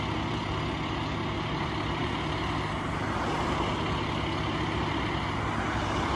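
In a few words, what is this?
fire engine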